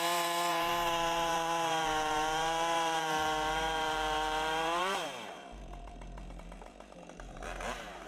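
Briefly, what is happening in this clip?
Husqvarna 545 two-stroke chainsaw at full throttle cutting through a log, making a test cut with a freshly hand-filed round-file chain that the owner judges "not perfect, but not bad". The engine note holds steady under load with slight dips.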